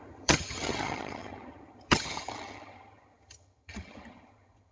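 Shotgun shots at clay targets: two loud shots about a second and a half apart, each echoing off the treeline and fading slowly, then a fainter bang near the end.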